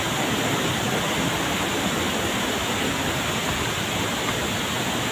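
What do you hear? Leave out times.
Waterfall.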